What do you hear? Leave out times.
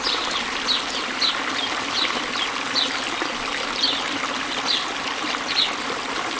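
Steady rush of a trickling stream.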